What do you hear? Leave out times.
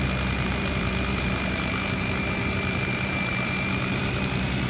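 Steady machine noise on a construction site: a high whine that sags slowly in pitch over a running engine's hum.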